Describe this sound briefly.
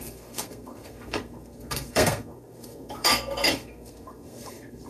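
Metal utensils knocking and clinking against dishes in a few separate sharp, ringing strikes.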